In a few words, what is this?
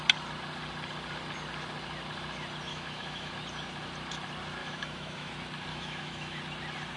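ambient birds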